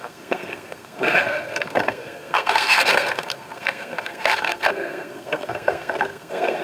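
Footsteps crunching and scuffing down a steep slope of dry grass and brush, with twigs and branches rustling and snapping against clothing. Irregular crunches and sharp clicks come in uneven bunches.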